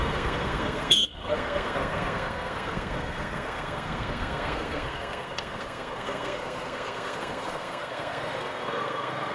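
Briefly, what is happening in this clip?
Riding noise from a Yamaha R15 V3's 155 cc single-cylinder engine, with tyre roar and wind buffeting on a helmet-mounted camera, in town traffic.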